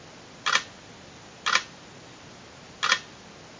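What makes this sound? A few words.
clicks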